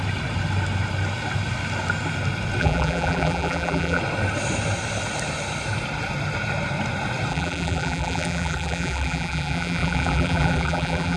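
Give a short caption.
Underwater sound of a scuba dive: a diver's regulator breathing.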